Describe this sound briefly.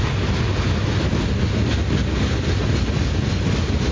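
Freight cars of a long freight train rolling past close by: a steady rumble of steel wheels on the rails.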